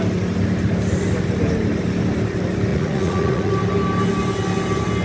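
Steady low engine hum of busy road traffic, with a thin higher whine joining about halfway through.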